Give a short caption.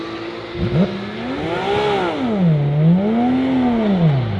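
Porsche 911 GT3 Cup (992) race cars, with naturally aspirated 4.0-litre flat-six engines, passing one after another at speed, each note falling in pitch as it goes by.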